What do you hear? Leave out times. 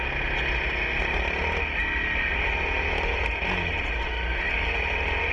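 Honda CRF250 dirt bike's single-cylinder four-stroke engine running at road speed, under heavy wind rumble on the helmet-camera microphone.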